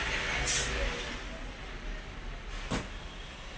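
A short loud burst of noise about half a second in, then a single sharp knock about two seconds later, over a low steady hum.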